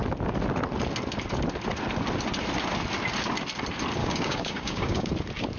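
Wind buffeting the microphone over the rush and splash of water tearing past a sailing yacht's hull at 9–11 knots, with a steady rushing noise broken by many short splashes and gusts.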